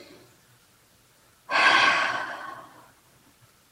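A woman's single long sigh, breathed out about two seconds in and trailing away over about a second, in an otherwise near-silent room.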